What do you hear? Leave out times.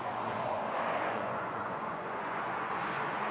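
Cars driving round a race circuit: a steady mix of engine and tyre noise that swells gradually as they come through.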